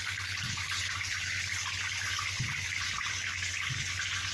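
Steady patter and trickle of water: a dense hiss of many small drops.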